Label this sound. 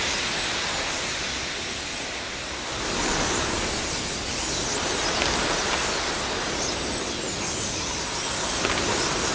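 whoosh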